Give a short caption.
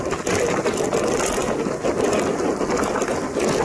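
A bicycle rolling along a wet, gritty concrete path: a steady rough rattling and crunching of tyres and bike over the wet grit.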